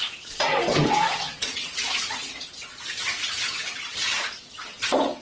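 Water being scooped and poured from a plastic cup over a small dog in a bathtub, splashing in uneven surges with short pauses between pours.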